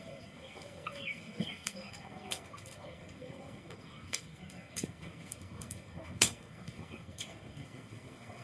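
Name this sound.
wood fire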